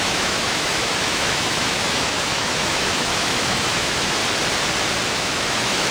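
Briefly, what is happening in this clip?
Steady radio static: the unsquelched AM hiss of an SDRplay RSP1 software-defined receiver tuned to an air-band channel with no signal on it, the dead air between air-traffic-control transmissions.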